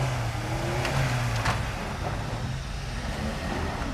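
A front-wheel-drive Kia Soul's petrol engine runs hard and steadily under load as the car climbs an off-road slope, with a few short clicks.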